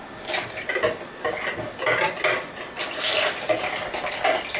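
Wire whisk beating egg yolks and milk in a plastic bowl, its wires clicking and scraping against the bowl in quick, irregular strokes.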